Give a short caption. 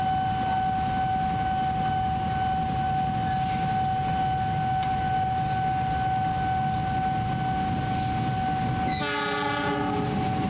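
Diesel-electric locomotive hauling a container freight train past, with the engine running and the wagons rumbling steadily over the rails.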